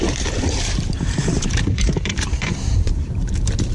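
Wind rumbling on the microphone while a small bass is reeled in on a spinning reel, with a run of sharp splashes and knocks around the middle as the fish is brought up out of the water and swung aboard.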